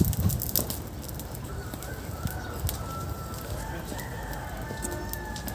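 A rooster crowing, its call starting about one and a half seconds in, over the crackle and snap of a burning straw fire.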